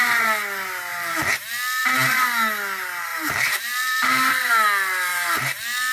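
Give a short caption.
Small corded handheld electric drill boring a row of holes through a hard plastic car body shell to perforate a cut line.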